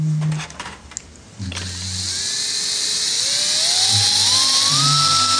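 High-speed surgical cranial drill spinning up. A few clicks come first; then a whine climbs in steps over about three seconds and holds at a steady high pitch, with a hiss that grows louder, over a low hum.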